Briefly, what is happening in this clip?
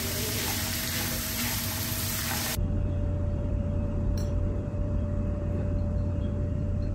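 Minced meat, onion, carrot and walnuts sizzling in a nonstick frying pan as a silicone spatula stirs them.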